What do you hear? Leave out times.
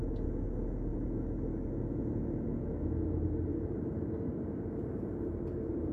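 Truck's diesel engine running steadily at low speed, a low rumble heard from inside the cab as it creeps forward in traffic.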